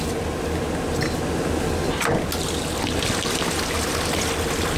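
Waste water draining from an RV holding tank through a flexible sewer hose: a steady rush of liquid. A short falling squeal comes about two seconds in, followed by a few light clicks.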